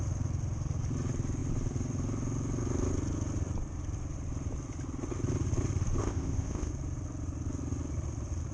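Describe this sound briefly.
Yamaha TT-R125 trail bike's single-cylinder four-stroke engine running while being ridden, the engine note rising and easing with the throttle, heard close up from the bike's own handlebars.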